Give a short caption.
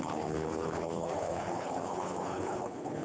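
Classic racing sidecar outfits' engines at high revs.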